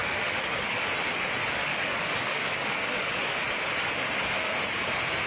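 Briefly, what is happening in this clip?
Muddy floodwater torrent rushing past in a steady, unbroken roar of churning water.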